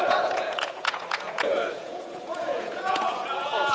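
Players' voices shouting and calling during an indoor five-a-side football game, with several sharp knocks of the ball being kicked in the first couple of seconds.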